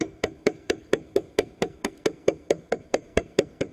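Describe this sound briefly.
A hammer striking a steel chisel to cut a joint notch into a log post.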